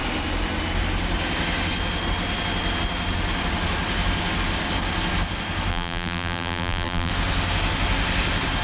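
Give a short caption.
Southern Railway six-axle diesel-electric locomotives passing close by with their engines working.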